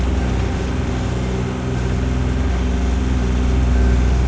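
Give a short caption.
Kubota compact tractor's diesel engine running steadily while its BH77 backhoe is worked, the main boom cylinder failing to pull and not lifting the tractor off the ground.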